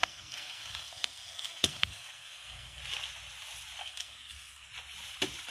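Footsteps pushing through tall grass and dry banana leaves: rustling, with several sharp cracks of dry stalks and leaves snapping underfoot, the loudest just after one and a half seconds in.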